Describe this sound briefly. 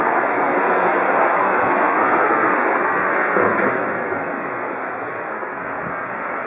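Wind blowing on the microphone.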